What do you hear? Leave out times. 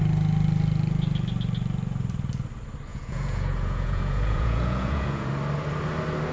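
An engine close by runs steadily.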